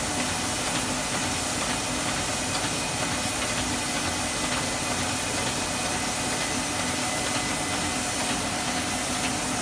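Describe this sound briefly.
Steady din of stainless-steel factory processing machinery and conveyors running: a dense, unbroken noise with a faint steady hum in it.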